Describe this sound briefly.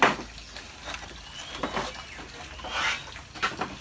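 Hollow green bamboo poles knocking and clacking against each other and the wooden frame as they are laid and shifted side by side, in irregular sharp knocks.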